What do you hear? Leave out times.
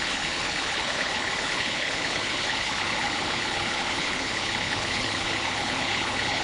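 Band sawmill running steadily, its blade cutting lengthwise through a large teak beam: a constant hissing whir with a steady high tone over it.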